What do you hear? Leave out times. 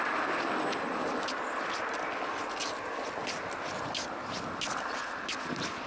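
A vehicle passing on the road.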